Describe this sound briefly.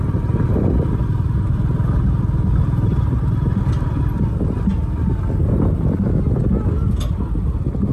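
Small engine running steadily as it tows a trailer loaded with banana suckers over a rough dirt track, with a few short knocks during the ride.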